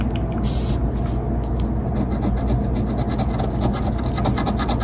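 Coin scraping the silver coating off a scratch-off lottery ticket: quick, faint scratching strokes.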